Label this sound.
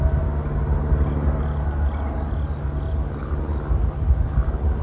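insects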